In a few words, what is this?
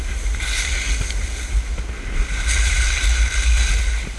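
skis on snow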